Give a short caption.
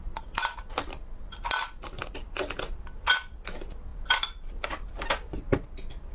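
A string of sharp clicks and knocks.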